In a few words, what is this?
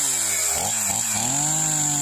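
chainsaw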